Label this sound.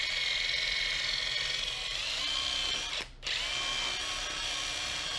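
power tool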